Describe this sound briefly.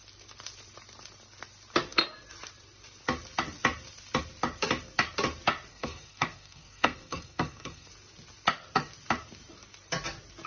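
Minced garlic sizzling in hot oil in a stainless steel skillet, sautéing, while a slotted metal spatula stirs it and scrapes and clicks against the pan bottom in repeated sharp, irregular clicks.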